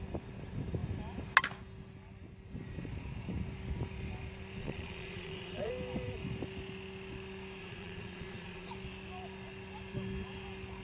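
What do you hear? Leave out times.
A steady low engine-like drone.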